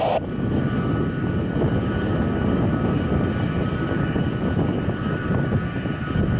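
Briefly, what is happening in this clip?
Boeing C-17 Globemaster III's four Pratt & Whitney F117 turbofan engines at low taxi power as the aircraft rolls slowly past: a steady jet whine over a low rumble.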